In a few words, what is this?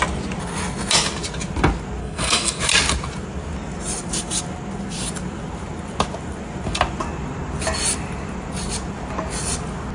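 food preparation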